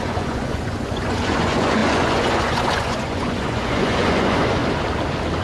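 Small waves lapping and washing up the sand at the water's edge of a calm, sheltered beach, swelling twice.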